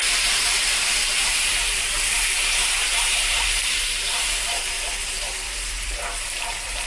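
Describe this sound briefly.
Butter sizzling and bubbling as it melts into hot caramelised sugar in a non-stick pan, the first step of butterscotch, stirred with a wooden spoon.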